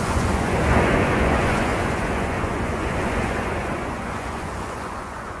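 A steady rushing noise with no tone in it, swelling a little about half a second in and then slowly fading out toward the end.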